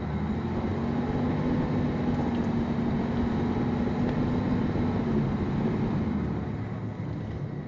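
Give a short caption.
Turbocharged Detroit Diesel Series 60 inline-six of an MCI D4500 coach heard from on board, pulling hard as the bus accelerates, with a rising turbo whistle over the engine.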